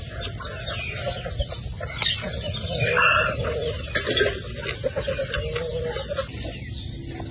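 Chickens clucking, with one louder call about three seconds in; the clucking stops about two-thirds of the way through. Scattered crunchy clicks of chewing come through alongside.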